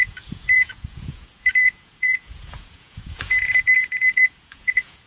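Metal detector beeping on a single high-pitched tone as it passes over the hole. A few separate short beeps are followed, about three and a half seconds in, by a fast run of beeps, the sign that metal is still in the hole. Low scraping and thumps of digging in soil run under the beeps.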